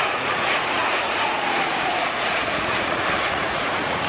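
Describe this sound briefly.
Blue Angels F/A-18 Hornet jets flying past low in a four-ship formation: a loud, steady jet roar.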